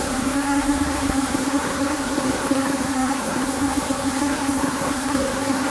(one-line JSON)
{"title": "Unnamed Road, Sfakia, Greece - bees hum in the forest", "date": "2018-04-05 14:42:00", "description": "Springtime flowering in mountainside pine trees forest over the sea at midday. Bees and other insects blend in to make a wonderful background sound.", "latitude": "35.22", "longitude": "24.01", "altitude": "80", "timezone": "Europe/Athens"}